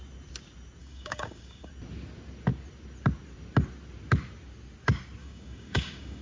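Hatchet splitting small firewood on a tree-stump chopping block: a series of about eight sharp wooden knocks, roughly two a second through the middle.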